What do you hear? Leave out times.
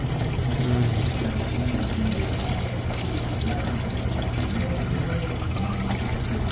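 Water trickling steadily, a constant running-water sound in a small water-filled tank.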